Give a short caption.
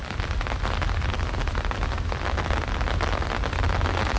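Steady rain falling, a dense patter of drops over a low rumble.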